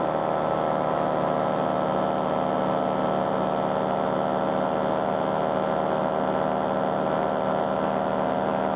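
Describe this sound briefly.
Powered paraglider's paramotor engine and propeller running steadily at cruise.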